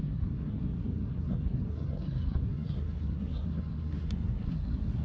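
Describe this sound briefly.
Small birds chirping here and there over a steady low rumble.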